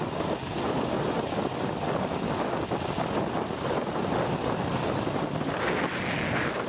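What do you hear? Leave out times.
Mini bike's small single-cylinder engine running steadily under way.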